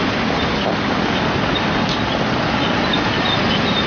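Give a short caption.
Busy street traffic with vehicle horns.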